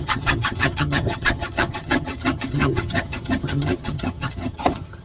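Hacksaw cutting through 1.5-inch PVC pipe with quick, even back-and-forth strokes, about seven a second. The sawing stops shortly before the end.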